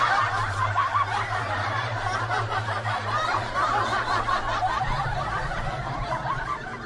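Laugh track of many people laughing at once. It cuts in suddenly at the start and dies away near the end.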